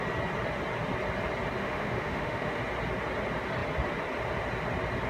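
Steady whirring hiss of the cooling fans in a rack of running Cisco routers and switches, with a faint high whine.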